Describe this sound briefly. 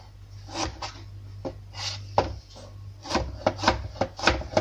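Kitchen knife slicing through a tomato on a cutting board, each stroke ending in a sharp tap of the blade on the board, in an irregular run of quick cuts.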